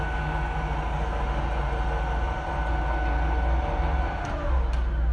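A 1994 Ibarmia B-35 geared-head pillar drill running, its three-phase motor and gearbox giving a steady whine over a low hum. About four seconds in, the pitch falls away as the spindle runs down after being switched off, with two sharp clicks from the controls.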